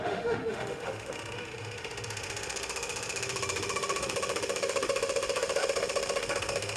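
Scroll saw running, its blade stroking rapidly up and down as it cuts through a stack of thin wooden boards. The cutting grows louder through the middle and eases off near the end.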